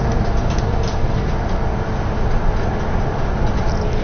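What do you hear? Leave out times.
Inside a moving city bus: a steady engine and road rumble.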